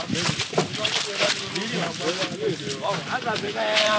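Voices of several people talking in the background, with scattered short clicks and knocks.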